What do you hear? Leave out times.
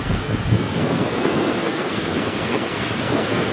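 Heavy downpour rain pouring onto pavement and street, a steady dense hiss with a low rumble underneath.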